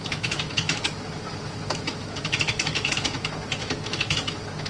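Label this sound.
computer keyboard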